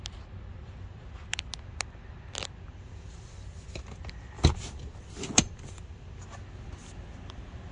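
Handling noise inside a car's rear seat area: scattered small clicks and two louder knocks, about four and a half and five and a half seconds in, over a low steady hum.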